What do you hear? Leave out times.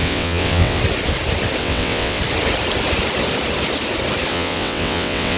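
Heavy rain pouring down in a steady hiss.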